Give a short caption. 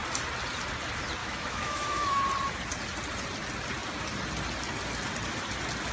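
Steady rain falling, an even hiss of rain on surfaces with a few faint ticks of drops. A brief faint falling note sounds late on.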